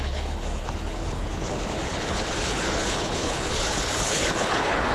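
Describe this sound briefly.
Classic Land Rovers driving through a shallow river.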